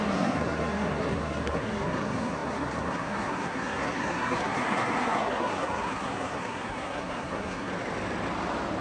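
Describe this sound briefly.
Road traffic: cars passing one after another, each swelling up and fading away over a steady low engine hum.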